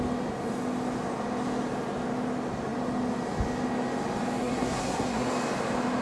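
Mobile crane working, its engine running under a low warning beep that repeats about one and a half times a second, with a single dull thud about three seconds in.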